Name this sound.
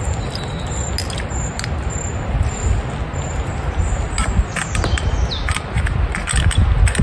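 metal bottle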